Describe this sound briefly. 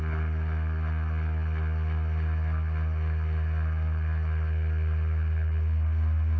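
Pressure washer running while its lance sprays water onto a car's paintwork, a loud steady hum.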